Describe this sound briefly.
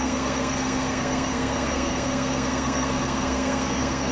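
M35A2 two-and-a-half-ton army truck's turbocharged six-cylinder multifuel engine running steadily under way, heard from inside the cab as a loud, even drone with a steady high whine over it.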